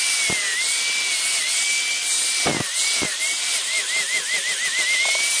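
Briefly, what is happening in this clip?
Electric angle grinder with a sanding disc running at a high whine while sanding carved teak.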